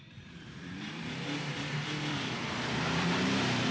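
Engines of two modified 4x4s revving and launching hard off the line in a drag race, climbing in pitch and getting louder over the first three seconds.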